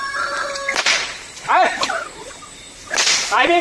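A horse-training whip cracked twice, two sharp snaps a little over two seconds apart, used to urge a horse into moving for exercise. A short call is heard between the cracks, and a man's calling begins near the end.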